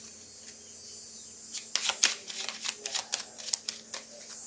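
A deck of Lenormand cards shuffled by hand: faint, irregular light clicks of the cards, starting a little under two seconds in.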